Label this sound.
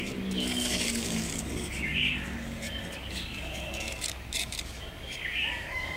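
bird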